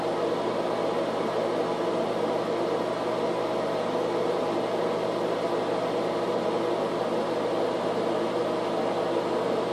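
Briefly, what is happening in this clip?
Steady mechanical whir with a low hum.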